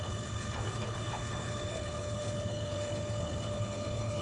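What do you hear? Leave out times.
A fire engine's powered ladder rack lowering from the roof: a steady motor whine over a low engine hum, with scattered clicks from the moving rack.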